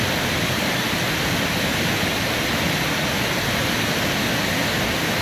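Steady, even rush of running water, unbroken throughout.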